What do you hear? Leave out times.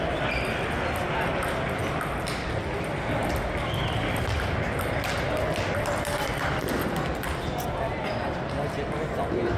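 Table tennis balls clicking off paddles and tables.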